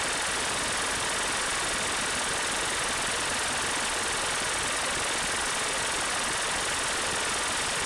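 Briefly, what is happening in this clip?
Loud, unchanging wall of dense noise spread from low to high pitch, with no words or tune to be made out: the masking sound of a subliminal affirmation track.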